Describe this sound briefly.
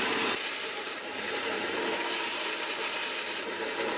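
Drill press boring through the thin steel of an old saw blade.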